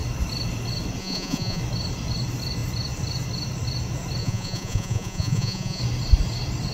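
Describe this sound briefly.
Night insects.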